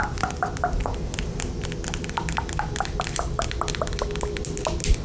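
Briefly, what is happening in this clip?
Long acrylic fingernails tapping fast on plastic lip gloss containers, close to the microphone: a quick, uneven run of light clicks.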